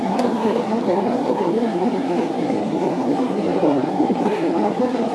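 Steady running noise inside a moving metro train carriage, an even rumble and rush from wheels, rails and air that holds at one level without distinct clacks or squeals.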